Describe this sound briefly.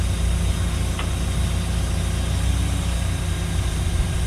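Cat 314E excavator's diesel engine running steadily at low speed.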